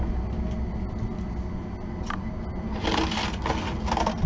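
Scissors cutting a corner off a sheet of card: a few short snips and paper rustles about three seconds in.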